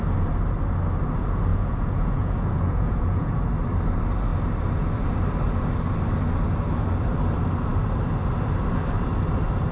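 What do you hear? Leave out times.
Steady road noise inside a moving car's cabin: tyres on the pavement and the engine making an even, low-heavy hum at highway speed.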